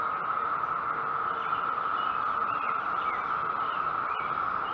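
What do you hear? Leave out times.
Chorus of 17-year periodical cicadas: one steady, unbroken high drone. Scattered short bird chirps sound over it.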